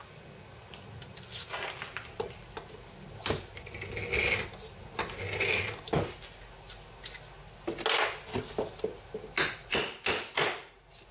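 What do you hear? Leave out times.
Hand tools and small metal engine parts clinking and tapping against each other on a workbench.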